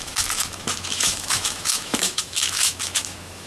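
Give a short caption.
A cat scrabbling and pouncing on a quilted fleece mat after a teaser lure dragged across it: irregular scratchy rustling and paw patter.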